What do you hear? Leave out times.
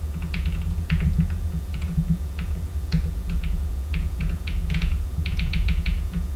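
Typing on a computer keyboard.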